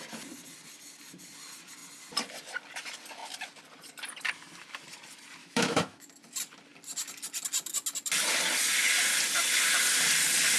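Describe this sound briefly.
Dishes being scrubbed and knocked together in a stainless-steel sink, with scattered clinks.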